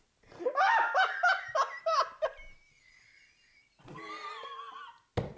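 People laughing hard, a run of loud short laughs starting about half a second in and lasting about two seconds. A quieter, steadier sound follows, then a sharp knock just before the end.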